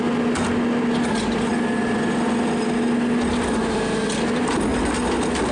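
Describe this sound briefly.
Garbage truck engine on a 2014 Isuzu rear loader running at a raised, steady speed to drive its hydraulics, a steady hum throughout. Over it come scattered knocks and clatter as the rear cart tipper lifts a recycling cart and dumps it into the hopper.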